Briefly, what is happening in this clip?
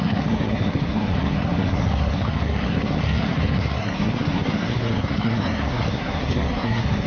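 Fire truck's diesel engine idling steadily, a low, even drone.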